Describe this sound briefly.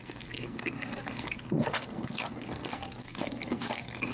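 Close-miked chewing of a mouthful of rice ball: a string of sticky mouth clicks and smacks at an irregular pace.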